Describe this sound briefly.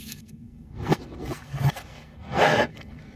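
Foam-board and card 3D puzzle pieces being handled and fitted together.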